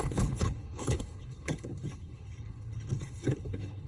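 Razor blade cutting and scraping along the molded plastic cover of a truck's bunk heater core: a run of sharp clicks and scratches, thickest in the first two seconds, over a steady low hum.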